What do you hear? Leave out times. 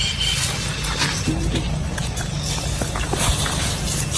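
Macaques moving about on dry leaves and concrete: faint rustles and a few sharp clicks.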